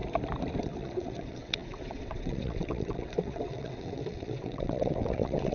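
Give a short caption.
Scuba breathing heard underwater.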